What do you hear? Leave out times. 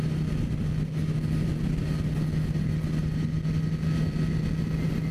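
Suzuki GSX-S1000's inline-four engine running at cruising speed with a deep note, under steady wind rush.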